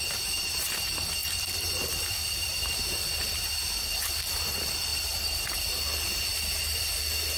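Steady, high-pitched drone of forest insects, several even tones layered together, with a few light knocks and a low rumble underneath.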